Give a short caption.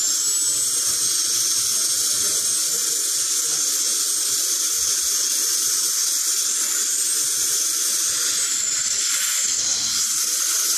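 High-speed dental drill (handpiece) whining steadily in the mouth during a cavity filling, with the hiss of the suction tube underneath.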